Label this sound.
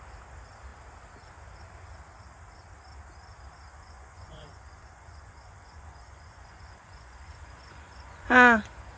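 chirping animal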